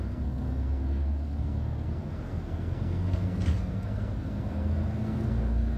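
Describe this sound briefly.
Inside a ZAZ city bus under way: a steady low rumble with a droning tone that dips and rises several times as the bus slows and speeds up, and a few short rattles.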